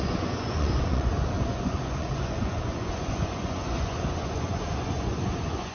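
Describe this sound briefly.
Passenger train rolling slowly alongside a station platform, heard from an open carriage window.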